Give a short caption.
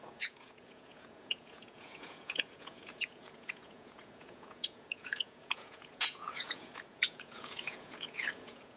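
Close-miked chewing and biting of Korean fried chicken.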